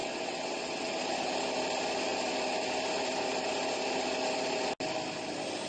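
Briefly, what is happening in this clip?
A hand-held cutting torch cutting through the steel shell of a tank.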